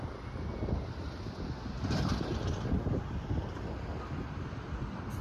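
Outdoor wind buffeting a handheld phone microphone, an uneven low rumble, with a louder swell of noise about two seconds in.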